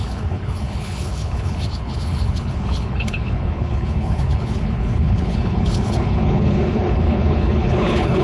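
A steady low background rumble that swells in the second half. Over it come scattered faint clicks and taps as gloved hands fit the plastic ABS wheel-speed sensor and its cable.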